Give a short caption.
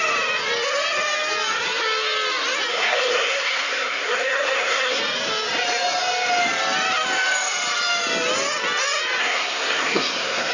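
Several 1/8-scale nitro on-road RC race cars' small two-stroke glow engines running hard, their high-pitched whine rising and falling over and over as they accelerate and lift through the corners. Several engines overlap at different pitches.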